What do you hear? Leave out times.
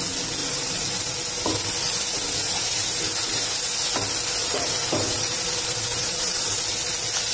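Onions, tomatoes and green chillies sizzling as they fry in a nonstick pan, stirred with a wooden spatula, with a steady high hiss and occasional taps of the spatula against the pan.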